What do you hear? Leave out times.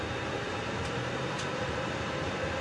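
Rolls-Royce Trent XWB turbofans of an Airbus A350-900 spooling up to takeoff thrust, heard inside the cockpit.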